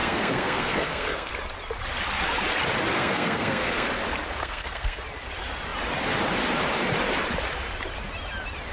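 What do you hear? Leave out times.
Ocean surf: waves washing in and drawing back.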